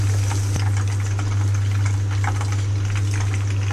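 Chicken pakodas frying in hot oil in a non-stick pan, a light sizzle with scattered crackles as they are lifted out with a slotted steel spatula, over a steady low hum.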